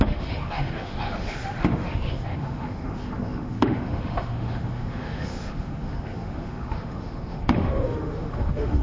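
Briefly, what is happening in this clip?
Aerial fireworks shells bursting overhead.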